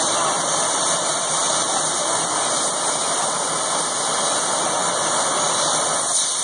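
Mitsubishi ML3015EX Plus CO2 laser cutter cutting 1 mm cold-rolled steel sheet: a steady, loud hiss from the gas jet at the cutting nozzle over the machine's running noise, easing a little near the end.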